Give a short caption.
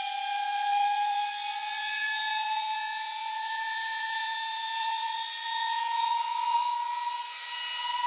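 Small vacuum cleaner motor whining as it is run up on rising voltage.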